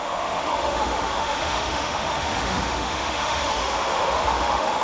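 Transport for Wales Class 231 Stadler FLIRT diesel multiple unit passing fast through the station: a steady rush of wheels on rail and engine noise, building as the train draws alongside and loudest about four and a half seconds in.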